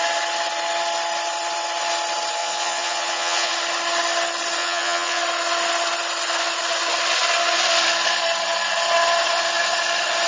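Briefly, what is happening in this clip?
Electric motor and 1.85 m rotor of a scale NH-90 model helicopter, hovering and manoeuvring at low height. It makes a steady whine with several held tones over a loud high hiss, and its pitch stays level throughout.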